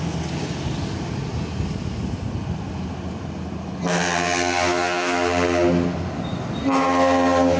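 Bus air horn of the 'kapal laut' (ship-horn) type sounding two long, chord-like blasts: one from about four seconds in and a louder one near the end. Steady traffic rumble runs under it.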